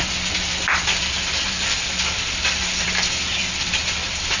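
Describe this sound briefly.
Food frying in oil in a pan on a gas stove: a steady sizzling hiss with scattered crackles and pops.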